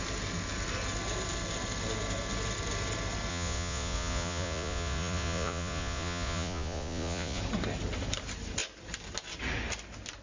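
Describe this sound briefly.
Cardiac monitor's built-in strip printer running steadily as it feeds out a printed ECG trace, with a motor whine and hum.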